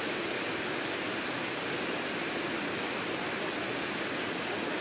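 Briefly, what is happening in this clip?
Heavy rain pouring steadily onto a corrugated metal roof and the ground around it.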